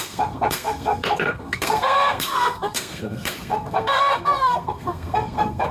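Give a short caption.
Hand hammer striking a red-hot steel machete blade, cut from a tractor disc plough, on a steel-post anvil.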